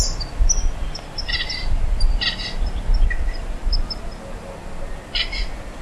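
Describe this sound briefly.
Birds chirping.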